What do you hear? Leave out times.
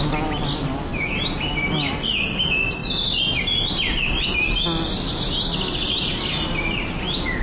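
A dense chorus of many birds chirping and twittering, a near-continuous run of short high notes, with now and then a thin, high, falling whistle above them.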